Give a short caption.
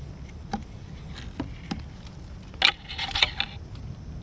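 Scattered knocks, clicks and rattles of fishing gear being handled aboard a fishing kayak, over a steady low rumble.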